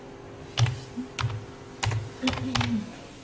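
Computer keyboard typed on slowly, one key at a time: separate clicky key presses with a soft thud, about two a second and unevenly spaced, as a word is picked out letter by letter.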